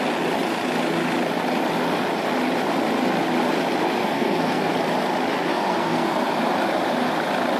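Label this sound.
helicopter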